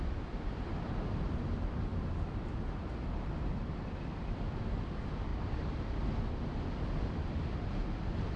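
Car driving along a road: a steady rush of wind on the camera microphone over a deep, even road rumble, with no distinct events.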